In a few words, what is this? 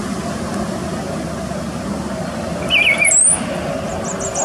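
cowbird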